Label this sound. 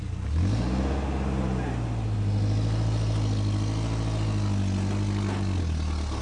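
buggy engine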